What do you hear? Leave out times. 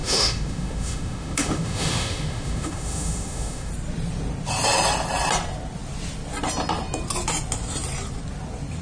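A utensil scraping and rubbing against a dish in a few strokes, with a sharp click or two, over a low steady hum.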